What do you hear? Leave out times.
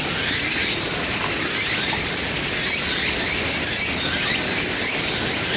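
Outdoor ambience: a steady, high-pitched insect chorus of many short, repeated chirps over constant background noise.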